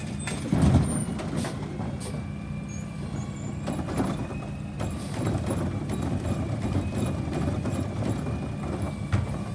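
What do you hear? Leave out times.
Automated side-loading garbage truck at work: its diesel engine runs steadily under the whine of the hydraulic arm lifting and emptying a recycling cart.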